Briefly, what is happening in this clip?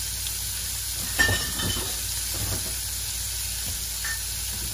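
Asparagus searing in butter and oil in a hot cast-iron skillet: a steady sizzle, with a few sharp clicks.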